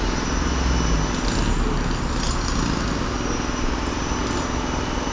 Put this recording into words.
A short sound walk through a busy shopping area with road works into a coffe shop. MixPre 6 II with 2 Sennheiser MKH 8020s.